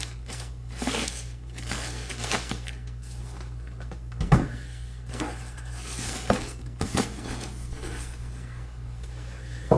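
Plastic boot bags crinkling and cardboard packaging rustling as boots are unwrapped and lifted out of their box, in short intermittent bursts. A single thump comes a little under four and a half seconds in, over a steady low hum.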